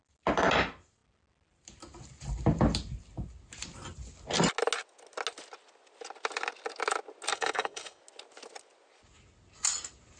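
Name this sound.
hammer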